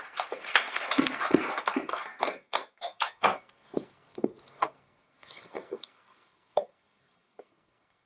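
A child's footsteps and clothing rustle on a hard floor, then a run of separate light knocks and taps that thin out, as the child reaches a wooden chair and sits.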